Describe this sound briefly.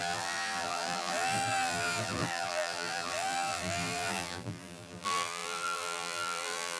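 Corded electric drill driving a hole saw through pine: the motor whines and its pitch wavers and sags as the saw bites into the wood. It stops briefly a few times between holes.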